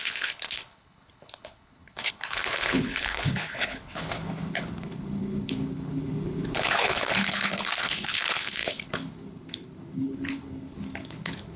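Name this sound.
plastic bag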